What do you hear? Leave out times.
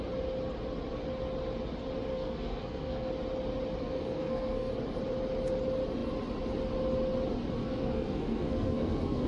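Automatic drive-through car wash machinery heard from inside the car.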